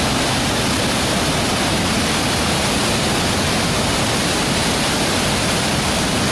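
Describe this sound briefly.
Loud, steady rush of a whitewater mountain river pouring over rapids and a waterfall, unbroken throughout.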